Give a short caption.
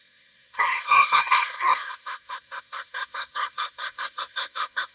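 Junglefowl lure-call recording.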